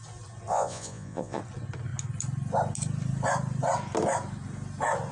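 A dog barking repeatedly, several short barks a second or so apart, over a steady low hum.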